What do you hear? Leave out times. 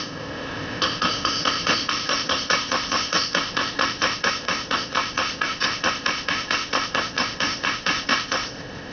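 Ball peen hammer rapidly striking a steel rivet on an AK-pattern bolt carrier resting on a steel vise anvil, peening the rivet head over to fix the gas piston to the carrier.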